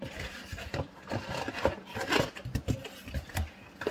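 Cardboard box and packaging being handled: irregular rustling, scraping and knocks as parts are lifted out of the box.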